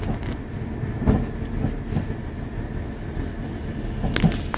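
Diesel passenger train running at speed, heard from inside the carriage: a steady low rumble with a single knock about a second in and a few sharp clicks near the end.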